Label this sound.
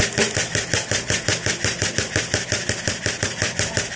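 plastic basin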